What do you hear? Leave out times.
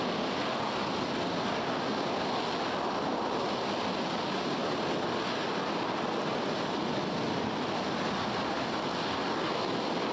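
RS-25 rocket engine firing on a test stand: a steady, unbroken rushing noise that holds the same level throughout.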